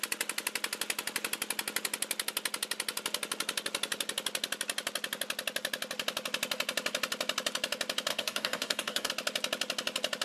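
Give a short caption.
Peter (Petter) single-cylinder diesel engine running a tube-well pump, with a fast, even beat that never lets up, over water gushing out of the pump's outlet pipe.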